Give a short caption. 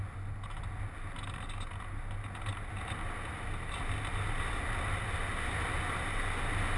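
Rushing airflow over the GoPro camera housing on a ParkZone Radian RC glider in flight: a steady rumbling hiss that slowly grows louder.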